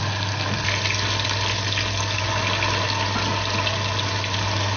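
Tofu cubes frying in shallow oil in a small pot: a steady sizzling hiss with fine crackles, over a low steady hum. A sharp clack right at the start as a ceramic plate is set down on the cooktop.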